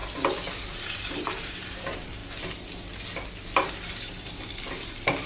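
A silicone spatula stirring and turning steamed rice dumplings in a kadai with hot oil and spices, over a steady low sizzle, with a few soft knocks and scrapes against the pan, the clearest about three and a half seconds in.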